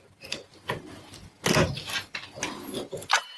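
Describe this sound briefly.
Light clicks and clinks of a small screw and a 3D-printed plastic bearing holder being handled and fitted onto a stack of mild-steel plates.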